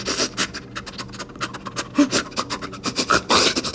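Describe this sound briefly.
A woman mock-crying.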